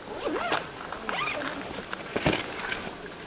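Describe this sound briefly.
Nylon camping gear bag being unzipped and rummaged: fabric rustling and zip noise.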